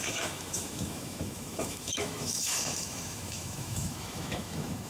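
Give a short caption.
Pork sausages and chops sizzling on the grill of a small folding charcoal fire pit, with irregular crackles and pops from the hot instant-light charcoal and meat fat.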